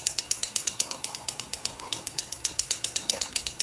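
A small SeneGence LipSense liquid lip-colour tube shaken by hand to mix it, giving a fast, even run of light clicks, about six a second.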